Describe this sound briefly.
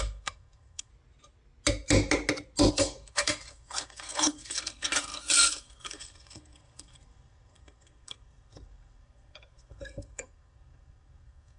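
Small hammer tapping a steel punch against the edge of a metal dial plate set on a steel block.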